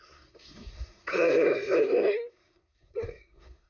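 A loud, raspy, wordless vocal shriek lasting about a second, starting about a second in, followed by a short breathy sound near the end.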